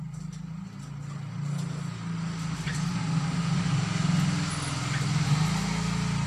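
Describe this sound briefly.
A motor vehicle passing by.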